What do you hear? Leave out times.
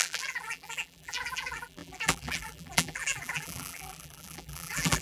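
Fast-forwarded time-lapse audio: rapid, high-pitched chattering of sped-up voice mixed with quick handling clicks and knocks.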